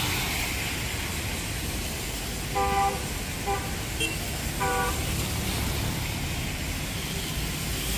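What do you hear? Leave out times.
Traffic on a wet road in heavy rain: a steady hiss of rain and tyres, swelling as vehicles pass.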